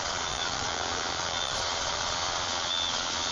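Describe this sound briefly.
Steady outdoor background noise, an even rushing hiss with no clear engine note, with a few faint short high chirps scattered through it.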